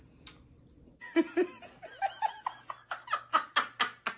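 A person laughing: a run of short bursts, about four a second, starting about a second in.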